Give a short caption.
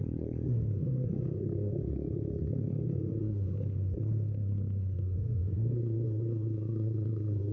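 Yamaha MT-15's single-cylinder engine running through an Akrapovic exhaust while riding. The exhaust note is steady, breaking and dipping briefly a few times before picking up again.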